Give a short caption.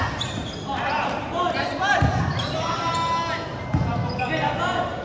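Volleyball rally echoing in a large gym hall.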